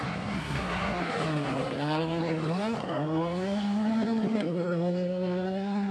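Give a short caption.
Rally cars driven flat out on a gravel stage: engines revving high, the note climbing through the gears and dropping sharply at shifts and lift-offs several times over, with gravel and tyre noise under it.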